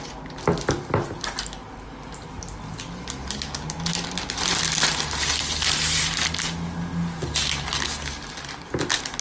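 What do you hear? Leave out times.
Plastic zip-top storage bag crinkling and rustling as it is handled and its zipper worked, with scattered small clicks.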